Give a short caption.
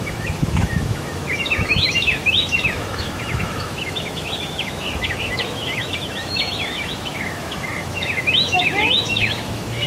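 Many birds chirping and twittering together in a busy, overlapping chorus of short calls.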